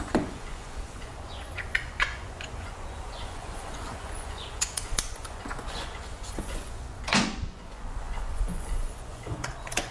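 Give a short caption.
Scattered clicks and clinks of metal hand tools and a ratchet working at an MGB engine's spark plug wires and spark plugs, over a steady low hum.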